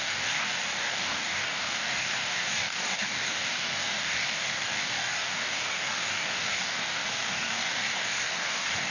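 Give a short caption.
A steady, even rushing hiss that does not change at all, with no separate knocks or voices standing out.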